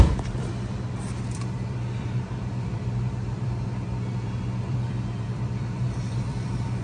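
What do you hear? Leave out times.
Refrigerator compressor running with a steady low hum, the sealed system newly charged with refrigerant after an evaporator leak repair.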